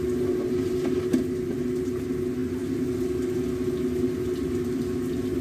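Steady low mechanical hum of a running motor, holding two low tones without change, with a faint click or two.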